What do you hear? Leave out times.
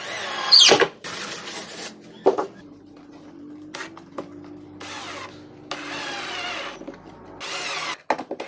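Cordless drill-driver driving screws into blockboard, run in about half a dozen short bursts with pauses between.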